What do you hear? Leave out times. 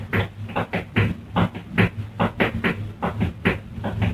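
Tap shoes striking a tiled floor in hoofing rhythms.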